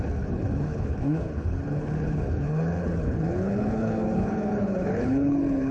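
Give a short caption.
Snowmobile engine running under throttle, its pitch climbing and falling several times as the rider speeds up and eases off.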